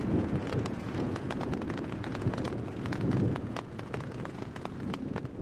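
Rain and falling pine needles hitting a tent, heard from inside as a dense spray of sharp taps on the fabric. Under it a low storm rumble swells near the start and again about halfway through.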